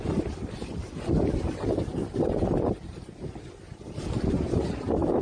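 Wind buffeting a phone's microphone in a steady low rumble, with a few louder indistinct moments, from street footage shot by hand.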